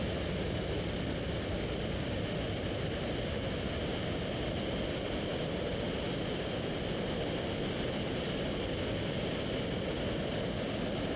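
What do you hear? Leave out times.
Mountain torrent rushing through a narrow rock gorge: a steady, deep rush of white water.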